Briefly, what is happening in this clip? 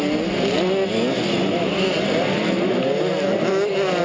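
Motocross bike engines racing together in a pack at full throttle.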